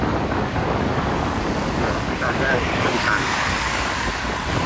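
Wind buffeting the microphone from a moving vehicle, over a steady low road rumble on wet pavement. A hiss swells and fades about three seconds in.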